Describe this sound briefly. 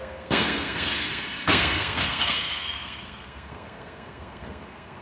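Loaded barbell with bumper plates dropped onto rubber gym flooring.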